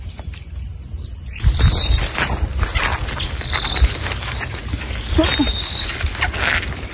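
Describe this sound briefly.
Footsteps and the rustle and crackle of someone pushing through dense ferns and undergrowth.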